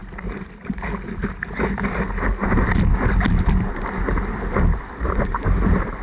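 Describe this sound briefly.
Water splashing and sloshing against the nose of a surfboard as it is paddled, easing to light lapping and drips while the board sits still.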